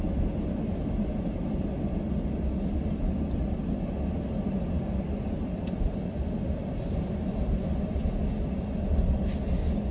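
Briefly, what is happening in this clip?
Steady low rumble of road and engine noise inside a moving minivan's cabin.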